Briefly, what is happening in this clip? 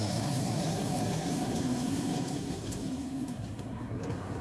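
Mack R-model truck's diesel engine pulling steadily down the road, heard from inside the cab.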